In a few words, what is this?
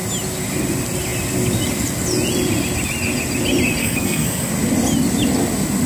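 camera handling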